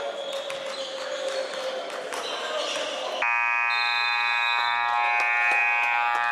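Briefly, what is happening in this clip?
Indoor basketball game: a ball bouncing on a hardwood gym floor, sneakers squeaking and players calling out.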